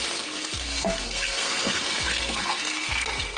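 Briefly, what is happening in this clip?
Chicken broth poured into a hot enameled cast-iron Dutch oven of beans, sausage and sautéed vegetables, splashing and sizzling as the liquid hits the hot pot.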